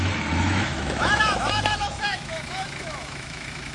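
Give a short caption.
4x4 SUV engine running low and steady as the vehicle crawls through mud.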